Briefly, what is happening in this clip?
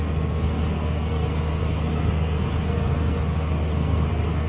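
Watermaster amphibious dredger's diesel engine running steadily while its excavator arm digs, a low, unbroken drone.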